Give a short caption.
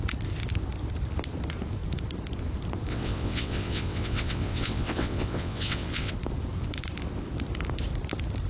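Wood campfire crackling.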